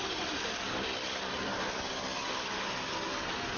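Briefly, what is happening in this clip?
Steady city street noise of motor traffic, an even rushing sound with a faint low engine hum underneath.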